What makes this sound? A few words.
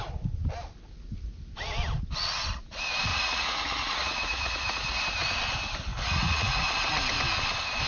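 RC motor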